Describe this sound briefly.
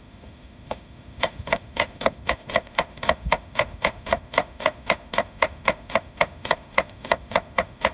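Kitchen knife chopping on a wooden cutting board.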